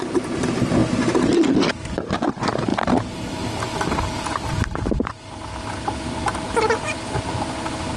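Irregular small metallic clicks and scrapes of U-bolt nuts being worked onto a leaf-spring U-bolt plate by hand, heaviest in two clusters, the first about one and a half to two and a half seconds in and the second about four and a half seconds in.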